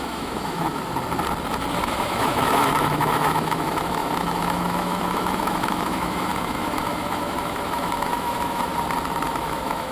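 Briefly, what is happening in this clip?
BMW race car's engine, heard from inside the stripped cabin.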